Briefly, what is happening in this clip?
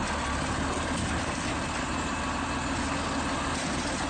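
Automated side-loader garbage truck running while its hydraulic arm lifts a recycling cart over the hopper, with a steady mix of engine and hydraulic pump noise and a few knocks.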